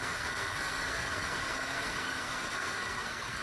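Kawasaki Ninja 300 parallel-twin engine running steadily at cruising speed, under a loud, even rush of riding wind on the microphone. The level eases slightly near the end.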